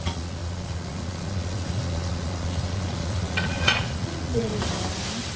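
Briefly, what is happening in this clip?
Sliced onion, garlic and chillies sizzling in butter in a coated wok while a metal spatula stirs them.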